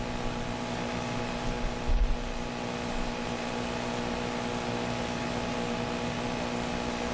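Steady machine hum made of several constant tones over a low rumble, with a few brief low bumps about two seconds in.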